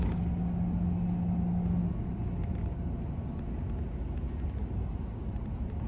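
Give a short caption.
Bus engine and road noise heard from inside the cabin: a steady low rumble.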